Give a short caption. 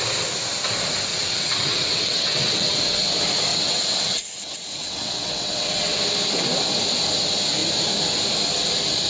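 A CNC vertical machining center milling a metal block under flood coolant: steady cutting and spindle noise mixed with the hiss of coolant spray.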